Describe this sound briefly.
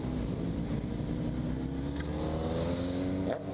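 Yamaha XJ6 inline-four motorcycle engine running at a steady cruise with wind rush.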